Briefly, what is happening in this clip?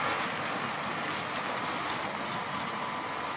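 Diesel farm tractors driving past one after another, their engines running at a steady rumble.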